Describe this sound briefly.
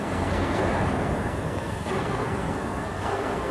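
Y81F-200 hydraulic scrap metal baler running: a steady mechanical drone from the press and its hydraulic power unit, with a faint steady whine.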